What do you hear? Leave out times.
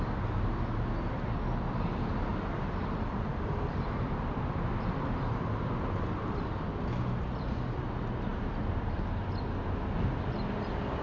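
Steady outdoor background noise, most like road traffic, with no single event standing out.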